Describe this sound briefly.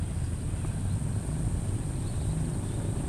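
Steady low rumble of wind buffeting the microphone.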